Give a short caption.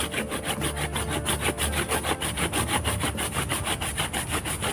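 Hand pruning saw cutting back and forth through the woody base and roots of a gamal (Gliricidia) tree, in quick, even strokes.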